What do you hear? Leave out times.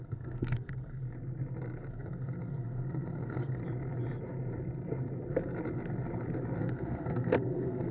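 Wind rushing over a handlebar-mounted camera's microphone as a road bike picks up speed downhill, starting after a few light knocks and growing steadily louder.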